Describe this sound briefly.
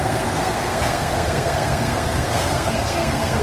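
Airport shuttle train (automated people mover) running at speed through a tunnel, heard from inside the car: a steady low rumble with a hum above it.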